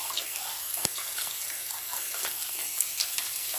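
Light drizzle on banana leaves: a faint, steady hiss with scattered small drips, and one soft tap about a second in.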